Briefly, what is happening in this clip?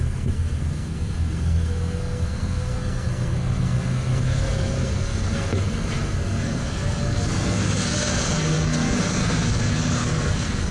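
Steady low rumble of an engine running nearby.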